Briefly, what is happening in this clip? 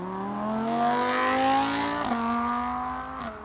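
A car accelerating hard past, its engine and exhaust note climbing in pitch and dropping at each upshift.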